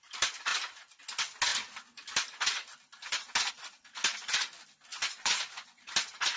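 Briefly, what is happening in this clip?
Wooden handloom being worked in a steady rhythm.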